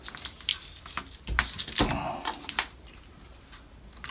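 Hands working putty tape onto the flange of a plastic vent cover, peeling and pressing it down. Scattered small clicks and brief rustles, a little louder about halfway through.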